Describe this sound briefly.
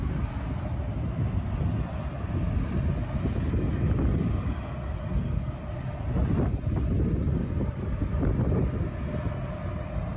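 Boeing C-17 Globemaster III's four turbofan engines running on the ground: a steady, loud jet rumble with a faint whine, mixed with wind buffeting the microphone.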